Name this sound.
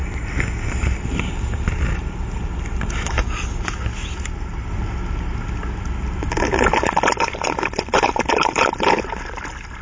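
siphon water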